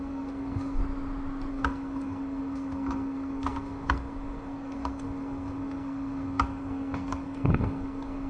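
Computer mouse and keyboard clicking irregularly, about a dozen short clicks, with one duller knock about seven and a half seconds in. A steady low electrical hum runs underneath.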